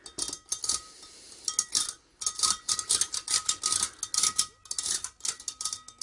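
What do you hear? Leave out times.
Metal whisk beating milk and water in a Pyrex glass measuring jug: fast, continuous rattling and scraping of the metal against the glass as the liquid froths.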